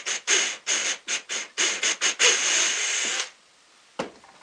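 Drill with a thin twist bit boring a hole through a half-cut wooden dowel held in pliers: a run of short drilling bursts, then about a second of steady drilling that stops about three and a half seconds in. A single click follows.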